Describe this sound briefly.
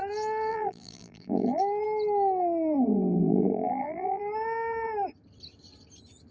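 Domestic cat yowling. First a short wail.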